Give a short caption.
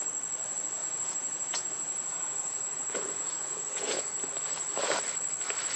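Steady, high-pitched drone of insects in the surrounding forest, one unbroken tone.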